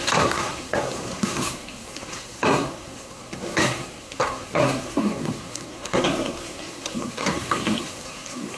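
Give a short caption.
Wooden spoon stirring chunks of chicken through a thick creamy cheese sauce in a pot.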